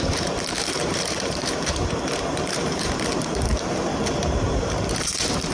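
Thin clear plastic bag crinkling and crackling as fingers handle and open it, with a couple of louder crackles near the end.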